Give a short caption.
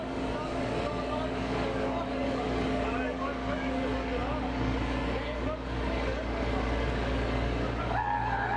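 Takeuchi TB175W wheeled excavator's diesel engine running steadily as the machine drives slowly past.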